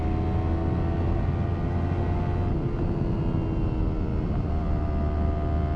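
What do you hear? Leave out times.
Yamaha MT-03 motorcycle with an aftermarket full exhaust, ridden hard: engine note climbs and drops repeatedly as the throttle is worked and gears change on a winding road.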